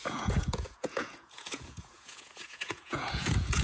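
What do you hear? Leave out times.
Paper and cardboard packaging being handled: scattered light rustles and clicks.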